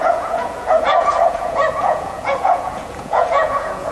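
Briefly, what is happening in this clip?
A dog barking over and over, with two brief lulls.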